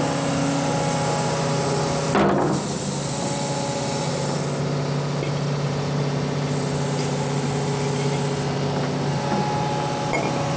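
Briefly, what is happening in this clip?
Excavator engine running steadily as the boom and bucket are worked.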